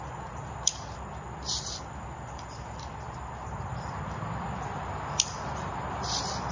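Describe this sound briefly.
Steady, high-pitched chorus of summer insects.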